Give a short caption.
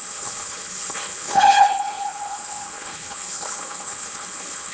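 Polish 'Slask' class 0-8-0T steam tank engine hissing steadily as it runs round its train.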